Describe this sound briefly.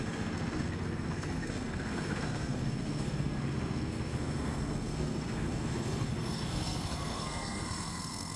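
Motorcycle and car engines running in busy road traffic close by, a steady, loud mix.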